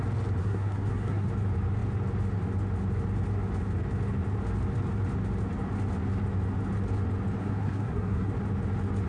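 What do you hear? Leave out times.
Train running through a tunnel, heard from the driver's cab: a steady low hum from the locomotive with wheel and running noise on the rails.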